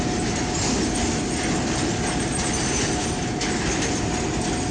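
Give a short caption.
Empty narrow-gauge sugar-cane wagons rolling past close by, their wheels clicking over the rail joints over a loud, steady rumble. A steady high tone sounds over it throughout.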